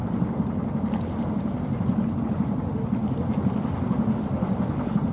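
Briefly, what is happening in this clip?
Steady low rumble of a passing 498-ton coastal container ship: its engine drone and the wash of water along the hull, with some wind on the microphone.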